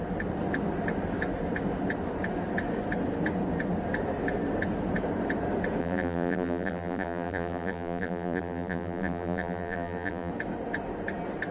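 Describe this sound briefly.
Freight train rolling through a level crossing, its wheels on the rails making a steady rumble.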